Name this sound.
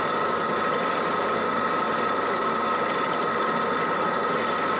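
drill press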